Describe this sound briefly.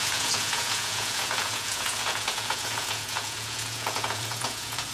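Battered pumpkin flowers deep-frying in hot oil.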